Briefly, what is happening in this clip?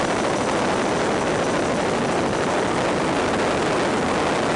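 Helicopter engine and rotor noise heard from inside the cabin: a steady low drone with a hum of steady tones.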